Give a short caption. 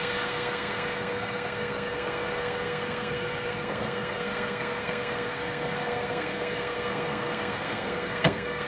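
Milling machine spindle running with a steady whine while cutting an aluminium block.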